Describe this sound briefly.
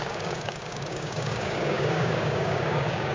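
Engines of pre-1910 board-track racing motorcycles running at racing speed as they race past.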